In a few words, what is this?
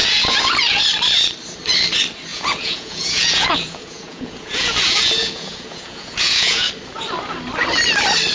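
birds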